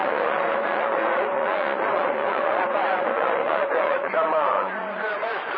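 CB radio receiving skip on channel 28: garbled, overlapping voices of distant stations, with a steady tone running under them until about three and a half seconds in.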